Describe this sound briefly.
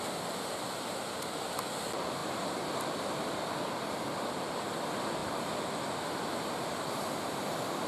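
Ocean surf breaking and washing, a continuous noise that swells a little louder later on, with some wind on the microphone.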